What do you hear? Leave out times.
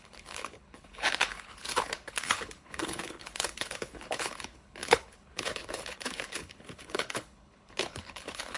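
Inflated latex modelling balloons being twisted and pressed together by hand.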